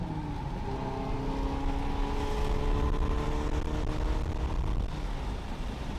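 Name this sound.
car engine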